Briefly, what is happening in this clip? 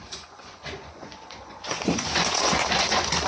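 Rummaging in an open refrigerator: containers and jars clinking and knocking against the shelves.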